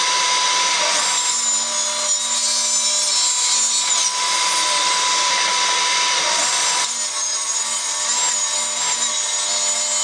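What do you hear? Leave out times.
Benchtop table saw running and cutting veneered door panels.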